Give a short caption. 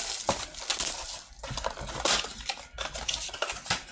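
Plastic shrink-wrap crinkling and tearing off a cardboard trading-card blaster box, with irregular sharp clicks and taps as the box is opened and the card packs inside are handled.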